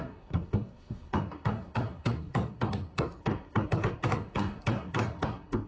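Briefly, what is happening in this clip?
A plastic mallet tapping a saildrive down into its mounting ring.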